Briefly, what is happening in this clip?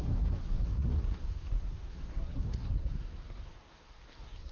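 Wind buffeting the microphone.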